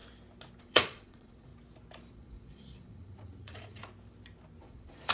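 Hard plastic toy parts clicking and snapping as pieces of a Giant Eggman Robot toy are fitted together by hand, with one loud snap about a second in and a quick cluster of clicks near the end.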